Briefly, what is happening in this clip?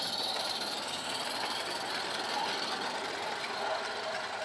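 Small live-steam garden-railway locomotive running with its train of coaches on the rails, a steady hiss and running noise.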